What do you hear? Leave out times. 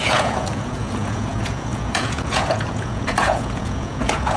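Metal spatula stirring and tossing raw marinated chicken pieces in a metal cooking pot: a series of irregular clinks and scrapes of the spatula against the pot, over a steady low hum.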